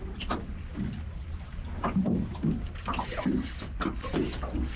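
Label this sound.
speech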